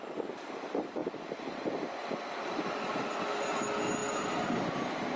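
A Transport for Wales multiple-unit train rolling slowly through a station platform: a steady rumble of wheels and running gear, with a faint whine in the middle.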